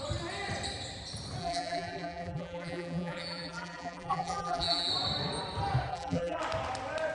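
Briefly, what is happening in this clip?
Basketball game in a gym: a ball bouncing on the hardwood court amid spectators' and players' voices, echoing in the large hall.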